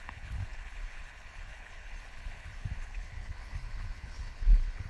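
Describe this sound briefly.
Steady rush of river water spilling over a low concrete weir, with irregular low thumps and a few clicks from handling close to the microphone.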